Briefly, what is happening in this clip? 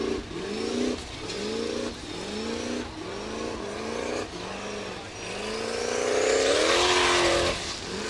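Formula offroad buggy's engine revved hard over and over as it climbs a steep dirt hill.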